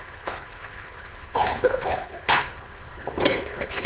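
A spoon scraping and knocking against a steel bowl and the pot rim as grated jaggery is tipped into the pan: a handful of short clinks and scrapes.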